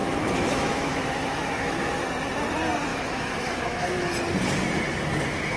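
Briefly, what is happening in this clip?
TITIZ autonomous floor-scrubbing robot running as it scrubs a stone floor, a steady motor hum with a faint whine, over murmuring voices in the background.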